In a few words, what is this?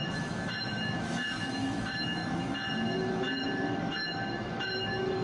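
locomotive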